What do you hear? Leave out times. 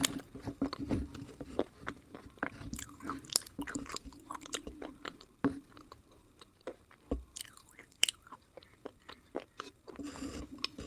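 Slate-pencil sticks coated in wet white paste being bitten and chewed: crisp cracking bites and gritty chewing.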